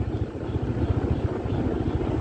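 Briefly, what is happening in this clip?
Small motorcycle engine running while riding along a rough road.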